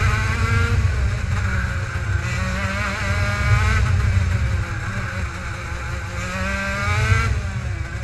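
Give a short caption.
Racing kart engine heard onboard, revving up along the straights and dropping in pitch as the driver lifts for the corners, rising and falling again and again.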